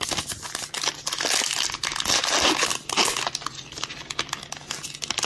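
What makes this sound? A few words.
foil wrapper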